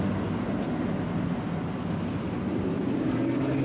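A vehicle engine running in street traffic: a steady low hum over road noise, growing louder and fuller near the end as it comes closer.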